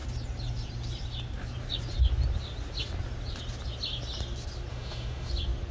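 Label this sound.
bird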